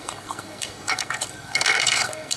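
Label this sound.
chewing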